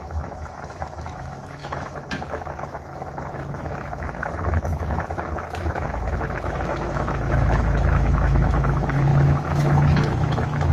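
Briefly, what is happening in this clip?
Spicy-sweet sauce with pieces of patin fish bubbling at the boil in a pan: a steady wash of small bubbles popping.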